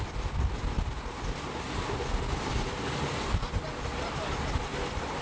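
Passenger train running along the track, heard from inside the coach: a steady, loud rumble of wheels and carriage.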